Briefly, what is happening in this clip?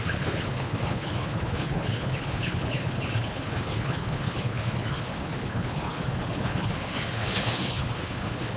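Steady high-pitched insect drone, with a low hum underneath.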